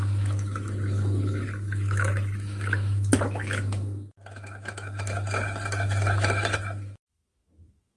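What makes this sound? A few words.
water pouring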